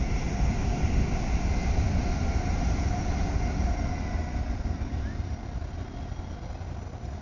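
Jakarta–Bandung high-speed electric train passing on its elevated viaduct: a steady low rumble that fades over the last few seconds as the train moves away.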